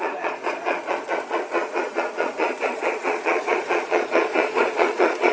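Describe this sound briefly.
Model steam locomotive on a garden railway, chuffing in a fast, even rhythm as the train passes: louder as it comes close and fading as it moves away.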